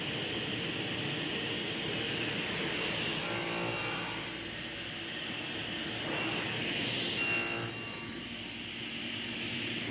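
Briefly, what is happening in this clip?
Stationary woodworking machines running.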